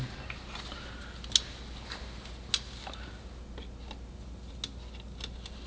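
Sparse, light clicks and taps of gloved hands and a small hand tool refitting hoses and connectors at the back of a car engine's intake plenum, over a steady low hum.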